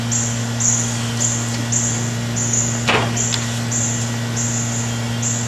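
Outdoor ambience: short high-pitched chirps repeating about twice a second over a steady low hum, with one soft tap a little over halfway through.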